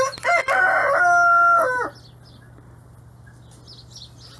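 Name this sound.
rooster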